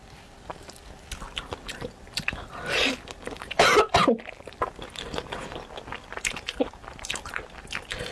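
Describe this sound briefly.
Close-up eating sounds of spicy chicken feet: wet chewing and sucking with many small sharp crunches and clicks as skin and cartilage are bitten off the bones.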